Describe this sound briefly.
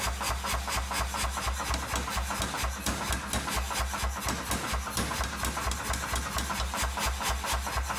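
Power forging hammer running.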